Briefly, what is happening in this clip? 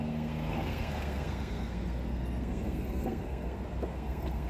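A car driving slowly in city traffic: a steady low engine and road rumble, with voices faintly heard at times.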